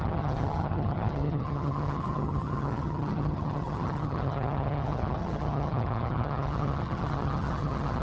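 Heavy, steady wind rumble on a GoPro Hero9's microphone at about 75–80 km/h downhill, mixed with the hiss of skis running on packed groomed snow.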